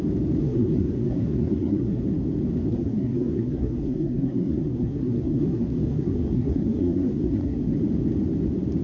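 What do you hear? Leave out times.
Boeing 757-200 passenger-cabin noise during the climb after take-off: the twin jet engines and rushing air heard from inside as a steady deep rumble that holds level throughout.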